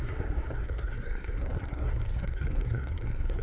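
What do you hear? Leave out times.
Steady low underwater rush of water against a submerged camera, with a faint steady hum running through it.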